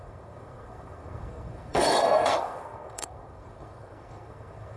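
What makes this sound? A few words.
revolver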